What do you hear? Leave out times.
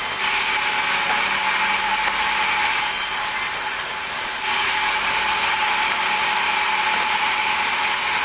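Large vertical sawmill band saw running with a steady high whine while its blade rips a thick wooden slab; the cutting noise eases off briefly a few times as the slab is fed and repositioned.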